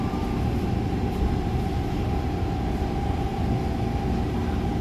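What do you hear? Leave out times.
Electric commuter train coming to a stop.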